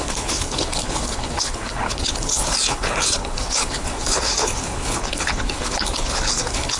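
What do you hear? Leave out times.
A person biting and chewing a sausage and a crisp fried meat-filled bun, close to a clip-on microphone. Many small crunchy and wet clicks come at an irregular pace.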